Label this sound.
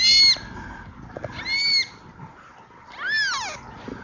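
kitten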